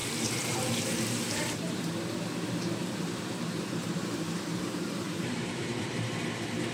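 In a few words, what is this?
frying food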